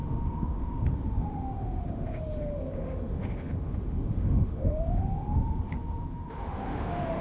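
A siren wailing slowly, one tone that rises, holds, then slides down over a few seconds, and rises again about four and a half seconds in. Under it is a steady low rumble.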